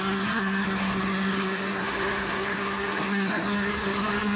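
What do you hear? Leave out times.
Countertop blender motor crushing ice and fruit into a slushie.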